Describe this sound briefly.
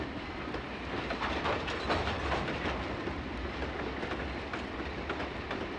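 Steam-hauled freight train rolling past.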